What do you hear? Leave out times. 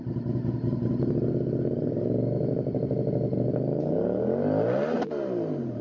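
Honda VTR1000's V-twin engine through a Lextek XP10 aftermarket silencer, revved from a low idle.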